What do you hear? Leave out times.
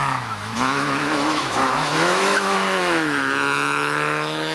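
Rally car engines revved hard through a stage, the pitch repeatedly climbing under acceleration and dropping off on lifts and gear changes as cars come past one after another.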